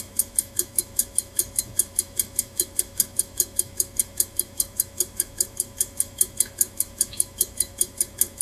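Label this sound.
ticking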